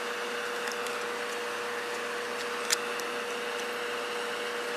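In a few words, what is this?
fan housing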